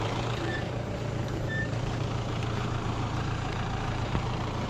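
SUV engine running steadily at low revs as the vehicle moves off slowly along a dirt track, a steady low hum.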